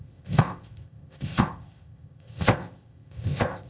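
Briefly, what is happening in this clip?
Kitchen knife chopping baby marrow and potatoes on a wooden cutting board.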